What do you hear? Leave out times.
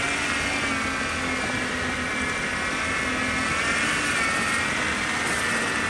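A 3D-printed remote-control mini snow blower running and throwing snow, with a steady motor whine whose pitch wavers slightly as it works through the snow.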